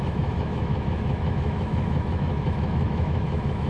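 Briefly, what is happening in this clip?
Cummins ISL9 inline-six diesel engine of a 2011 NABI 40-SFW transit bus, heard from on board, running steadily at an unchanging speed as at idle.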